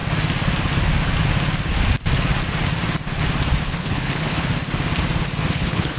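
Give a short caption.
Steady rain falling, an even hiss of drops on the ground and river, with a low rumble underneath.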